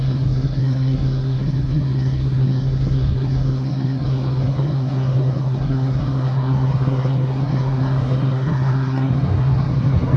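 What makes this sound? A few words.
machine hum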